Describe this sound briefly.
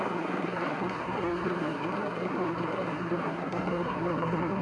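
Fire-rescue helicopter hovering low overhead during a hoist, its turbine and rotor running loud and steady.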